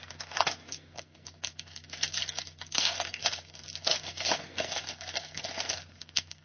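Foil hockey-card pack wrapper crinkling as it is handled and torn open, a run of irregular crackling rustles that dies away near the end.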